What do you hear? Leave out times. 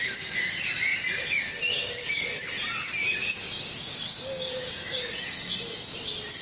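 Dawn chorus of many songbirds singing over one another, with quick chirps and trills and a high note repeated steadily through most of it. Lower wavering calls run underneath.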